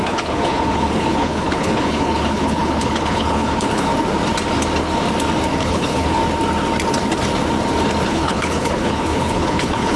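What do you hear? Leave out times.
TU7A narrow-gauge diesel-hydraulic locomotive under way, heard from inside the cab: the diesel runs steadily with a constant high whine over it, while the wheels click over the rail joints.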